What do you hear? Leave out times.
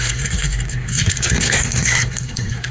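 Dry bar soap being cut with a knife blade, crunching and crackling as small cubes snap off a grid-scored bar.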